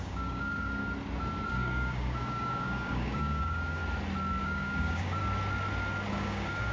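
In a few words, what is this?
backup alarm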